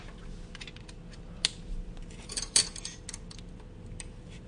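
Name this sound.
clicks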